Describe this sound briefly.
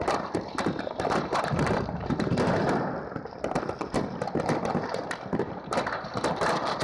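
New Year's Eve fireworks and firecrackers going off all around in a dense, unbroken barrage of bangs and crackling.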